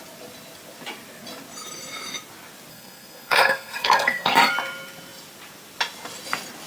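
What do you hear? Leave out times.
Hand hammer striking a hot rivet on an anvil to set it, joining a forged hook to an iron back strap.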